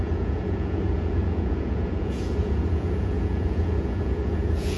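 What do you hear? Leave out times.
Diesel passenger locomotive running steadily.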